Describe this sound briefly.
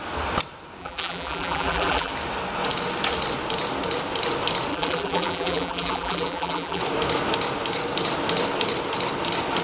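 Automated assembly machinery running, with rapid mechanical clicking and a faint steady whine. It breaks off briefly several times and starts again.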